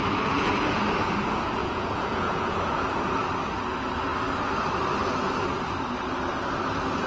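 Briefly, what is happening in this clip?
A Henschel diesel locomotive pulling a passenger express approaches and runs past close by.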